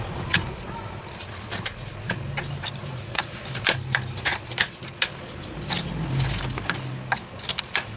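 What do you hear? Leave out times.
Large kitchen knife chopping peeled root crops on a wooden chopping board: irregular sharp chops of the blade hitting the board, sometimes in quick runs of two or three, with short pauses between.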